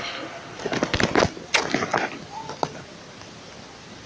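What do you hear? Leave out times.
Handling noise.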